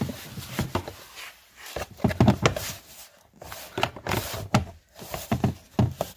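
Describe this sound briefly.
Hands pushing a Ford Explorer's plastic door sill trim and rubber weather strip back into place: irregular knocks, thumps and clicks as the trim is pressed down and its clips snap in.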